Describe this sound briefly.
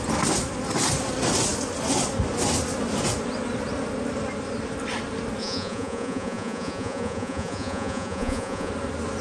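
Honeybees buzzing steadily around an opened hive, a continuous low hum.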